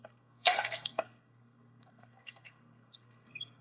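Plastic measuring spoons on a ring clattering against each other and the plastic funnel: one short burst of several quick knocks under a second in, then a few light clicks.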